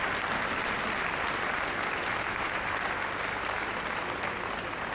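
Audience applauding steadily, a dense even clatter of many hands that eases slightly toward the end.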